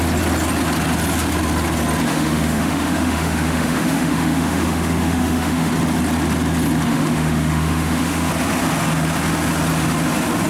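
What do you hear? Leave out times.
Kubota rice combine harvester's diesel engine running steadily and loud while the machine works.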